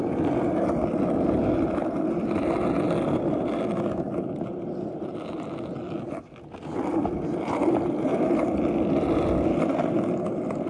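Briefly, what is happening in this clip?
Skateboard wheels rolling over rough asphalt, a continuous rumble.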